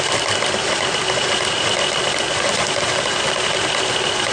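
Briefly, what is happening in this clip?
Pen writing on paper: faint, quick scratches and small ticks as a line of handwriting is written.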